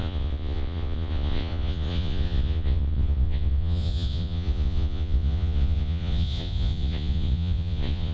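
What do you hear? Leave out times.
Class 43 HST power car's MTU diesel engine working as it pulls the train away past the platform: a loud, steady low rumble.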